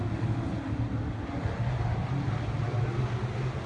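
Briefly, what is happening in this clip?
Several IMCA SportMod dirt-track race cars running laps, their V8 engines droning together, the sound swelling and fading as cars come past.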